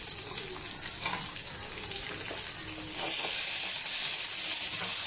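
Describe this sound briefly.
Shallots and lentils frying in oil in a kadai with a steady sizzle, a spoon stirring and scraping now and then.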